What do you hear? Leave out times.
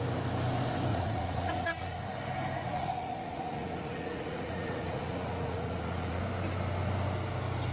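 Heavy diesel truck engine labouring under load up a steep climb.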